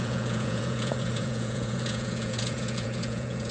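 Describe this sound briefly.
International Harvester 1466's 7.1-litre turbocharged six-cylinder diesel running steadily under load, pulling a working manure spreader whose beaters are throwing manure. The sound fades gradually as the tractor moves away.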